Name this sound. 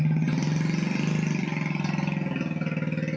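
motorcycle engine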